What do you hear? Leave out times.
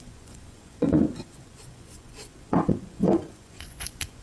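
Steel parts of a Wilton bullet vise being handled and fitted during reassembly: scattered metal clinks, knocks and scrapes.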